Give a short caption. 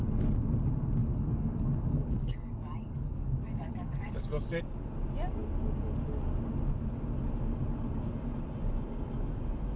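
Car driving at highway speed, its engine and tyre rumble heard from inside the cabin as a steady low drone.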